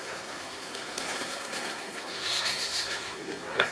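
A duck's wings flapping in flight, a run of wingbeats, then a short sharp splash near the end as it lands on the swimming-pool water.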